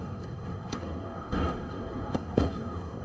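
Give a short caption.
Badminton rally.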